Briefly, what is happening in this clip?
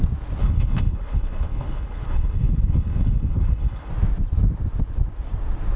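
Wind buffeting the microphone, a heavy low rumble.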